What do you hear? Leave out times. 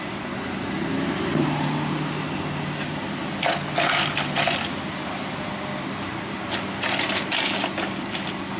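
Ice cubes and pieces of raw clam clinking and rattling against a plastic bowl and a stainless steel colander as they are handled and stirred with a spoon, in scattered clusters of sharp clicks. A steady low hum runs underneath.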